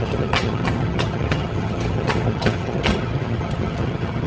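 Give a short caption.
A deck of tarot cards being shuffled and handled, with irregular crisp clicks and snaps of the cards, over a steady low hum.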